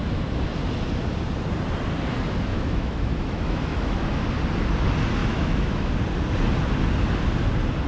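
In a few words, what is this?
ocean surf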